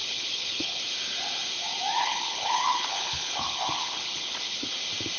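Steady high-pitched drone of summer cicadas, with a few short mid-pitched calls around the middle.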